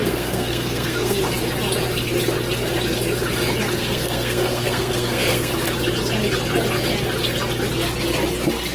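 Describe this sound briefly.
Water running steadily into an aquaponics grow bed of clay pebbles, over a low steady hum.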